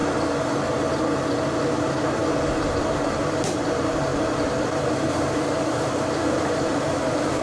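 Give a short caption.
Stainless-steel electric rice-flour mill running steadily as it grinds rice into flour, with a humming motor.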